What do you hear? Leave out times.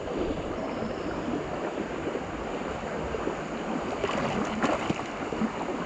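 Shallow creek water flowing and rippling around a drifting river tube, heard up close.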